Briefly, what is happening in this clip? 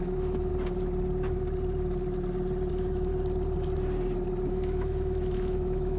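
Boat's outboard motor running steadily at trolling speed, a constant even whine over a low hum, with a few faint ticks.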